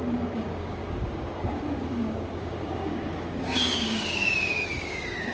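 A JR Central 383 series electric train pulling out from the platform. Under a steady low hum, a high whine starts suddenly about three and a half seconds in and slides steadily down in pitch for over two seconds.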